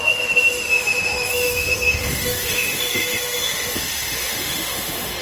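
Pacific Surfliner bilevel passenger cars rolling slowly past, with a low rumble of the wheels on the rails and steady high-pitched squeals from the steel wheels that come and go.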